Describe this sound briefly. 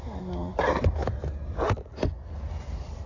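Handling noise from a phone camera being picked up and moved about: rubbing and a series of sharp knocks against the microphone.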